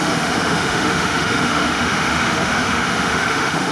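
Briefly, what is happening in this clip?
UAZ off-roader's engine running steadily at low revs as it is hauled forward through swamp mud on a taut winch cable.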